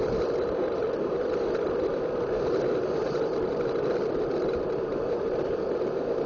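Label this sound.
skateboard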